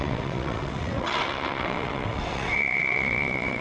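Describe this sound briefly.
Ice hockey play echoing in an arena.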